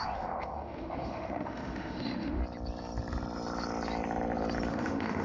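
Small two-stroke gas engine of a Primal RC dragster running steadily at low speed, heard at a distance and growing a little louder near the end.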